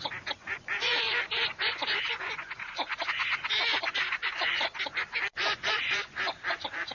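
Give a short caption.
Mallards and another duck species quacking and calling over each other in a dense flock chorus.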